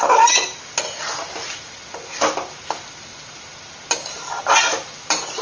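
A spatula stirring and scraping a thick snail curry around a metal kadai on a gas stove, with about seven separate strokes at an uneven pace.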